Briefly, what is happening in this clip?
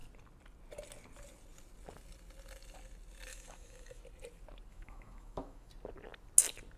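Close-miked chewing of crispy vegan chicken tender and baked crinkle fries.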